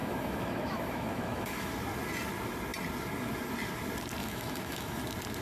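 Food sizzling and crackling in a hot pan over a steady low rush, with a sharp clack about halfway through and a lighter one near the end.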